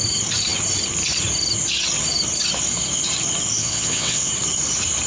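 Night chorus of crickets and other insects: a steady high-pitched buzz, with one cricket's short pulsed chirps repeating about every 0.7 s through the first half. A few faint scuffs of footsteps on a dirt path are heard under it.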